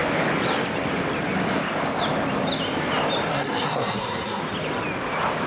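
Airbus A320 jet airliner flying low on landing approach, its engines giving a steady rushing roar, with birds chirping over it.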